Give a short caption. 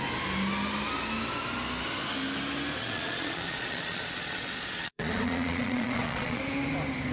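2016 Audi SQ5's 3.0-litre V6 diesel engine pulling hard on a rolling-road dyno, its pitch climbing steadily through long full-throttle pulls.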